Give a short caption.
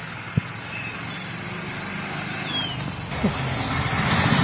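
Birds chirping in short descending notes over faint rustling in dry leaf litter and soil as wild mushrooms are dug out by hand.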